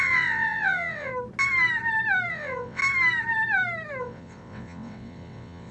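A high-pitched wailing cry, heard three times in a row, each call sliding steadily down in pitch for about a second and a half; the three calls are nearly alike.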